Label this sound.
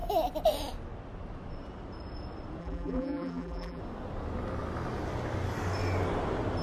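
traffic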